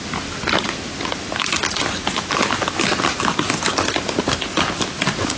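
Thin clear plastic toy bag crinkling and crackling as it is handled and opened, quiet at first, then a busy run of short crackles from about one and a half seconds in.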